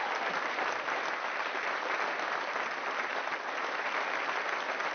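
Theatre audience applauding steadily, a dense, even clapping.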